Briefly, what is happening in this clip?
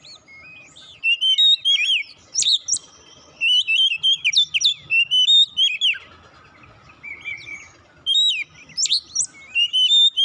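Oriental magpie-robin singing.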